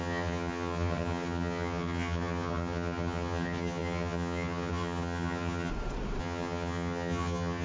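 Bus engine and road noise heard from inside the cabin while driving: a steady rumble, with faint indistinct voices of passengers underneath.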